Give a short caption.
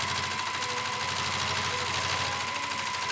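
Domestic sewing machine stitching at speed during free-motion quilting: a fast, even run of needle strokes over a steady motor whine.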